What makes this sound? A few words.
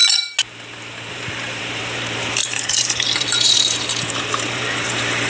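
pouring liquid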